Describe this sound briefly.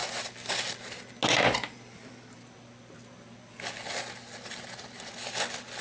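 Small metal screws and reel parts handled on a tabletop: scattered light clicks and rustling.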